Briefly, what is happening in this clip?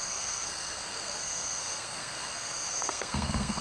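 Night insects chirping steadily in pulses over a smouldering, smoky wood campfire that gives faint crackles, a sign that the firewood isn't catching well.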